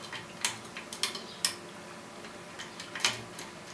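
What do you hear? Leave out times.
Light, irregular metal clicks of a lock pick working the pins inside a Thirard Federal cylinder held under a tension wrench. The clicks come in small clusters.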